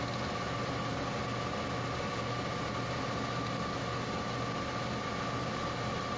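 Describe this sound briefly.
Metal lathe running steadily, its spindle turning a part held in a 5C collet for facing to length: a constant whine over a low hum.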